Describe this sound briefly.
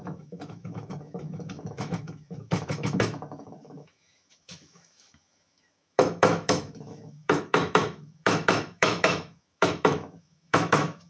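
A soft-faced mallet taps the aluminium crankcase halves of a BSA C15 engine, driving them together over the crankshaft.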